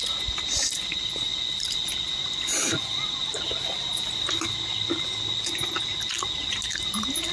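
Chewing and small scattered clicks of people eating biryani, over a steady high-pitched insect call.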